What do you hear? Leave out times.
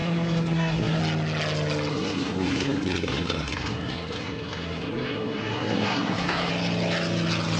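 Propeller-driven warbirds, a Supermarine Spitfire and a P-51 Mustang, flying past low with the loud, steady drone of their piston engines, the pitch sinking slightly as each passes. The sound breaks off and changes abruptly several times as one pass gives way to the next.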